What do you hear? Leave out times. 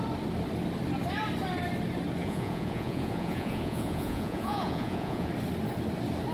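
Steady hum of a large metal hall, with a murmur of people in the background.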